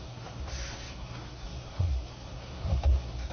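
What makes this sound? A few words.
footsteps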